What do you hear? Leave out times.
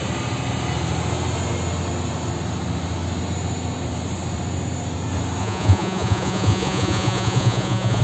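Heavy truck's diesel engine running as the truck pulls away and drives slowly, heard from inside the cab.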